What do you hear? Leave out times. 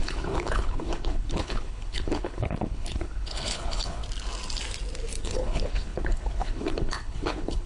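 Biting and chewing a block of packed, frozen shaved ice: dense crisp crunching and crackling as the ice breaks between the teeth.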